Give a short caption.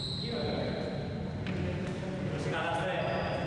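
A basketball bouncing on a wooden gym floor, with sneakers squeaking in short high squeals and players' voices calling out, in a large echoing hall.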